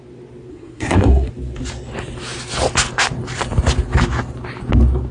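Handling noises at a table: a thump, then a run of knocks and rustles, then another thump, as a person shifts in her seat and moves a sheet of paper on the tabletop.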